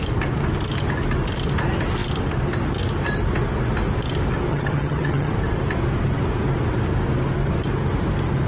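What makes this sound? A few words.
ratchet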